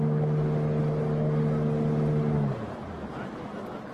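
A motorboat's engine running with a steady hum, which drops away suddenly about two and a half seconds in, leaving a quieter, even wash of water and engine noise.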